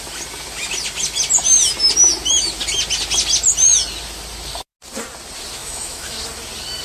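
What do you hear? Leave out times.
Golden-chevroned tanager singing.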